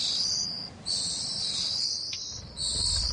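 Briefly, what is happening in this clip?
Blue-and-white flycatcher nestlings begging for food.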